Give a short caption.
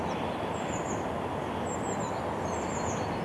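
Steady low outdoor background noise.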